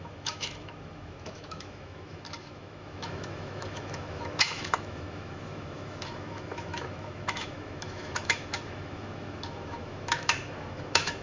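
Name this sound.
snap ring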